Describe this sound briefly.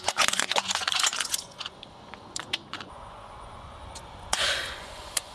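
Hard plastic objects cracking and crunching under a slowly rolling car tyre on asphalt, in several separate bursts of snapping.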